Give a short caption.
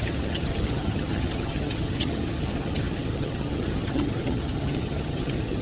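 Steady soft patter of a hailstorm, an even hiss with a few faint scattered ticks.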